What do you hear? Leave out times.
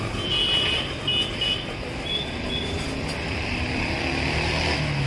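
Road traffic going by: a steady rumble of passing motorcycles and motor vehicles.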